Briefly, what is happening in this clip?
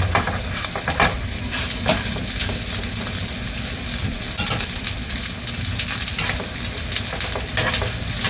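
Coated squid strips sizzling as they fry in a nonstick frying pan, with a steady high hiss. Metal tongs turning the pieces give scattered sharp clicks and taps against the pan.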